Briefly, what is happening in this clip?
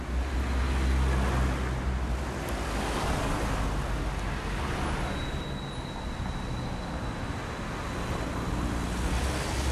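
Road traffic.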